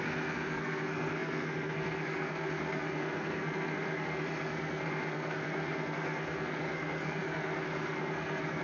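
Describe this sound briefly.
Tour boat's engine running steadily under way, a constant drone with the rush of the churning wake.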